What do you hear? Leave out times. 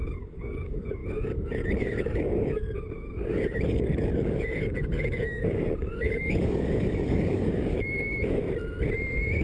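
Wind buffeting the camera microphone while skiing fast downhill, together with skis running and scraping over the groomed snow.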